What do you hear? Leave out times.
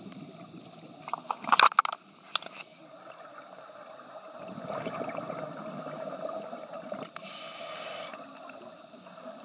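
Scuba diver breathing through a regulator underwater.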